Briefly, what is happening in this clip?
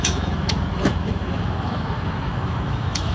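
Low steady rumble of a running engine, like a nearby motor vehicle, with a thin steady high whine over it and a few faint clicks.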